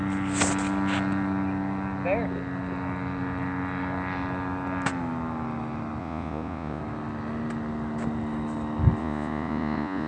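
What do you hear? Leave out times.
Giant-scale radio-controlled model airplane flying overhead, its engine and propeller droning steadily.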